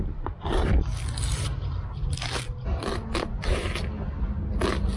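Kitchen knife cutting bell pepper and onion on a plastic cutting board: a series of irregular cutting strokes, one after another.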